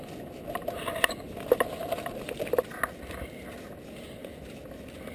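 Bicycle rolling downhill on a wet, stone-strewn mountain road: steady tyre and wind noise, with a run of sharp clicks and rattles from about one to three seconds in as the bike and its gear jolt over the scattered stones.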